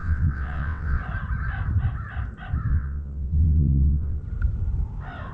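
American crows cawing, a string of short harsh caws that quickens into a rapid run, pauses, then starts again near the end. A low rumble on the microphone, loudest about three and a half seconds in, sits under the calls.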